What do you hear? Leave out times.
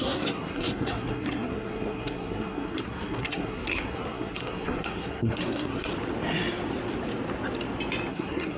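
A person biting and chewing toast loaded with baked beans and scrambled eggs, heard close up.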